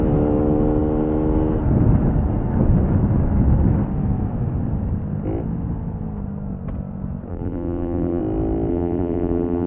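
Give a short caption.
Four-stroke mobilete (moped) engine accelerating hard through the gears. The note climbs and drops at each of several shifts.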